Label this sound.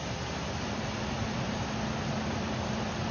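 car engine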